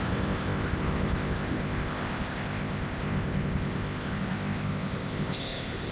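Steady low rumble of road traffic, with no distinct events standing out.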